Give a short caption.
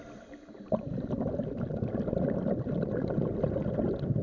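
Underwater scuba breathing through a regulator.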